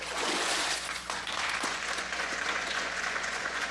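Congregation applauding, the clapping swelling about half a second in and then keeping on steadily.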